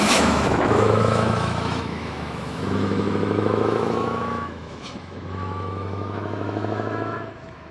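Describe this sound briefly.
Heavy trucks' diesel engines running and revving as they arrive.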